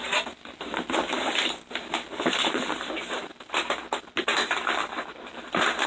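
Rummaging through a makeup bag: irregular rustling with light clicks and knocks of makeup containers, busiest near the end.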